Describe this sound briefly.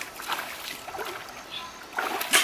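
Light splashing and dribbling of water.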